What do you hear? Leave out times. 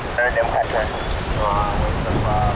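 Low, indistinct human voices talking in short snatches, over a faint steady low rumble.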